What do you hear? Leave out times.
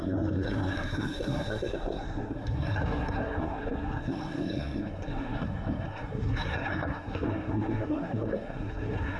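Scuba diver breathing through a regulator underwater, heard through a camera housing.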